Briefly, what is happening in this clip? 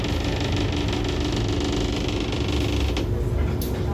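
Scania N230UD double-decker bus's five-cylinder diesel engine running in slow city traffic, a steady low rumble heard from the upper deck.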